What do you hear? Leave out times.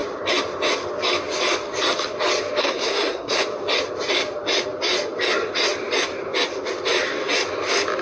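Hedgehog snuffling.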